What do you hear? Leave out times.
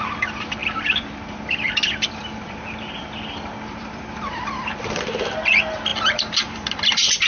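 Budgerigars chirping and chattering: short rising and falling calls at irregular intervals, with several quick bursts of rapid chatter.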